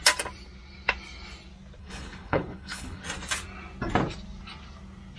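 Scattered clicks and knocks of hands and tools working at a heavy truck's flywheel, the strongest about two and a half and four seconds in, over a steady low hum.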